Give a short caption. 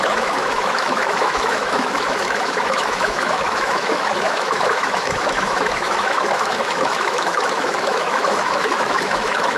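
Flowing creek water rushing steadily over rocks.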